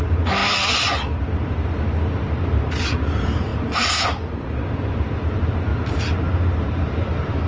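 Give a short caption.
Metal hand tools being worked on a cast-iron tractor manifold clamped in a vise.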